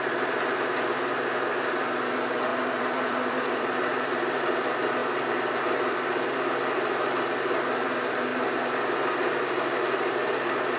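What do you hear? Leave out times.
Drilling machine spindle running steadily with a 1/8-inch drill bit cutting through a metal gear shaft for a roll pin.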